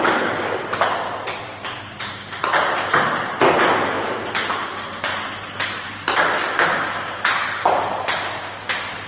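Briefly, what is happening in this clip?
Table tennis pendulum serves with topspin, repeated.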